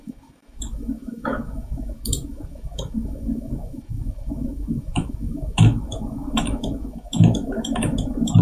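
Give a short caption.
Irregular clicking of a computer mouse and keyboard in use, scattered quick clicks with a few heavier ones, over a faint low hum.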